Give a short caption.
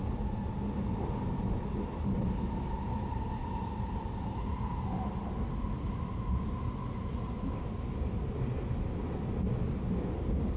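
Alstom Movia R151 metro train heard from inside the carriage, running with a steady rumble.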